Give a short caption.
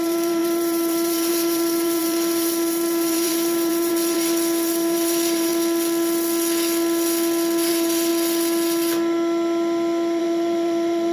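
Shop vacuum pulling welding fumes through a hose, running with a steady whine, over the crackling hiss of a stick-welding arc burning a 6011 rod.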